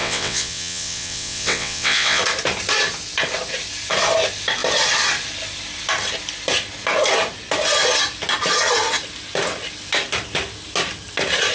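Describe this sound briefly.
Metal spoon stirring and scraping freshly added chopped tomatoes through an onion-and-spice masala frying in a metal pan, over a steady sizzle.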